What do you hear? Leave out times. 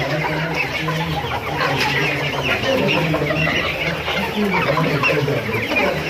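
A flock of Australorp hens clucking, many birds calling over one another continuously.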